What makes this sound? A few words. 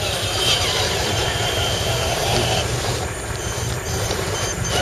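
RC truck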